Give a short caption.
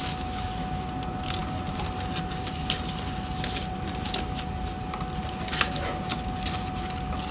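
Hands handling a roll of printed paper labels on a label finishing machine's take-up mandrel: scattered light rustling and clicking of the label web and roll, over a faint steady hum with a thin whine.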